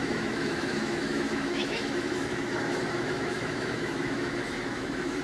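A steady low machine hum fills a workshop, with a murmur of voices in the background.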